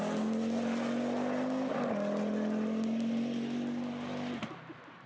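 Audi Quattro rally car's five-cylinder engine at full throttle, its pitch climbing steadily through one gear, then a quick upshift about two seconds in and climbing again. The engine note cuts off abruptly about four and a half seconds in as the driver lifts off.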